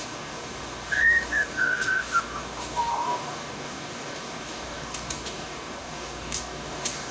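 A person whistling a short tune for about two seconds, falling in pitch by steps. A couple of light clicks follow as the metal case cover is handled.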